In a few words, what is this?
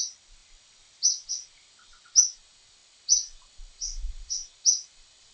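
bird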